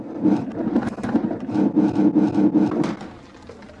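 Legs of a white metal-framed chair scraping across the floor as it is dragged: a loud, juddering scrape that stops about three seconds in.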